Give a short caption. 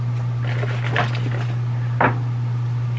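Four short knocks of containers being handled and set down on a workbench, the first the loudest, over a steady low hum.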